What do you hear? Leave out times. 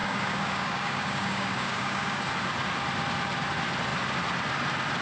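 Claas Lexion combine harvester working in wheat: a steady drone of the diesel engine and the threshing machinery, with no sudden events.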